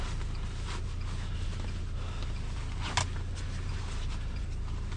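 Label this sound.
car engine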